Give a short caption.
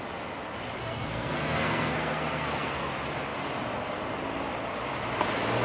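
Road traffic: cars driving past one after another, their tyre and engine noise swelling and fading several times.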